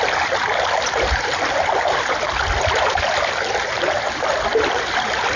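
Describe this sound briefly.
Shallow river running steadily over a stony bed and around a fallen log, an even rush of rippling water.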